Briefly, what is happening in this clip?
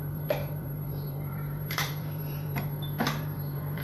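A steady low hum with about half a dozen light clicks and taps spread through, small handling sounds of steel bowls and utensils on a kitchen counter.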